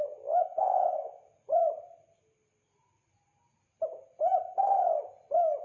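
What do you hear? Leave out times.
Spotted dove cooing.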